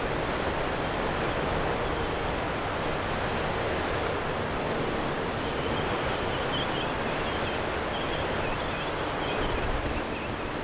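Ocean surf breaking against the sea cliffs, a steady rush of noise mixed with wind on the microphone, swelling briefly about nine and a half seconds in. Faint high chirping comes in over it in the second half.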